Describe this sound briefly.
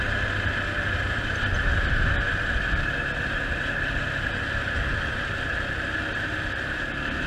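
Quad bike engine running while ridden along a street, with wind noise on the microphone.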